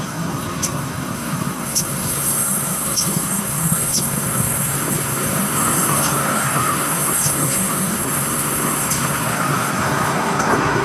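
High-pitched insect buzzing that stops near the end, followed by a steady run of short high chirps, with a few scattered sharp ticks.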